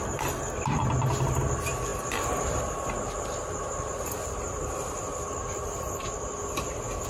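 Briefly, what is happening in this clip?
Crickets singing in a steady high trill.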